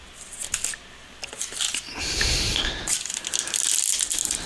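Plastic wrapper of a 2013 Score football card pack crinkling as it is handled, then torn open near the end with a dense burst of crackling.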